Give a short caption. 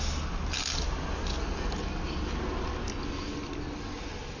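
Close crunching and chewing of a crisp fried cracker.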